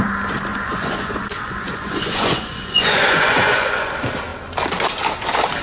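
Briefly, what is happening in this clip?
Close handling sounds of objects being rummaged through.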